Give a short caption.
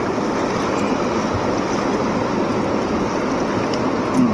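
Steady rushing of a fast mountain river's rapids.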